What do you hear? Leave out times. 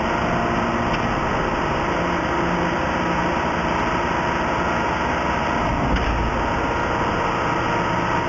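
Heavy forging-plant machinery around a hydraulic forging press running: a loud, steady drone with several held humming tones, and one sharp knock late on.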